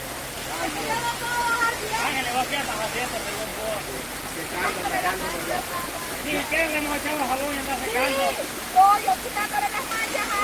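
Steady rush of a shallow river flowing, with women's voices chattering indistinctly over it.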